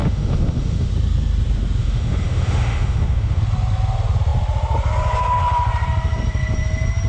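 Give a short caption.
Suzuki Thunder motorcycle engine running under way, with wind rushing over the microphone.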